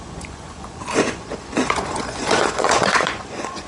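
A person chewing crunchy ube-filled cracker pillows: a run of irregular crunches from about a second in until a little past the middle.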